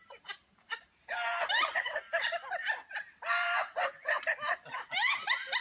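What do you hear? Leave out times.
People laughing and snickering in fits that stop and start, with short breaks between the bouts.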